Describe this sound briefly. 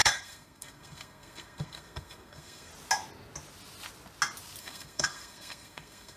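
Fresh chhena (paneer curd) being kneaded by hand in a stainless steel bowl.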